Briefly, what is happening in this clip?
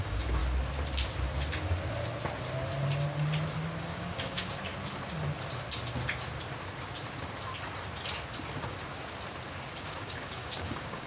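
Steady rain: an even hiss of falling rain with many sharp ticks of single drops splashing, scattered unevenly throughout.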